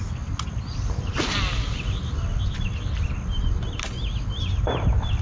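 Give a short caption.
Small birds chirping in quick runs of short notes over a steady low outdoor rumble.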